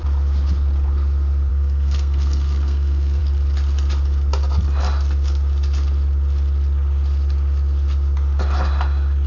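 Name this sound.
wafer paper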